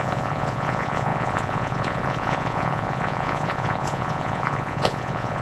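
Steady kitchen background hiss with a constant low hum. Two light clicks come about four and five seconds in, as a spoon scoops seasoning base from a glass jar.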